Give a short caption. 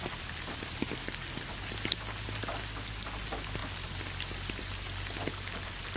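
Waterfall splashing: a steady hiss of falling water dotted with many small, irregular droplet ticks, over a low rumble.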